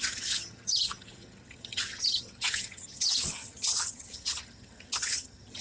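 Footsteps crunching on gravel and dirt, about two steps a second.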